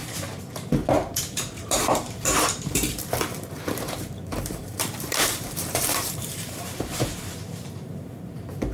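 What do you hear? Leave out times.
Hands opening a cardboard trading-card hobby box and handling the packs and cards inside.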